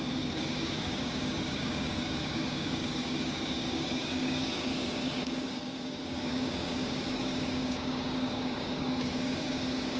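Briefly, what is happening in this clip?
Boeing 737 flight-deck noise in flight.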